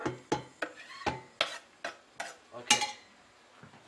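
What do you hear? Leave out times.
Chef's knife scraping chopped onion off a wooden chopping board into a stainless-steel stockpot.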